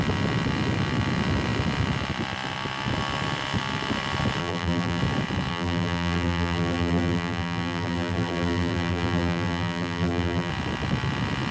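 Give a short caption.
Homemade single-cylinder model nitro engine running steadily at high speed: a loud, continuous, high-pitched buzzing drone.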